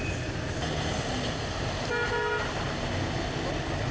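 A vehicle horn gives two short toots about two seconds in, over a steady low rumble of road traffic.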